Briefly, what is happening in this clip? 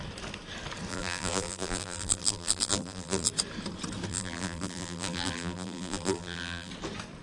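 Mountain bike ridden over rough ground.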